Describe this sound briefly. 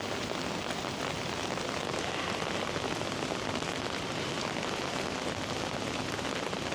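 Heavy rain falling steadily: an even hiss of rain on wet pavement, with many sharp drop ticks close by.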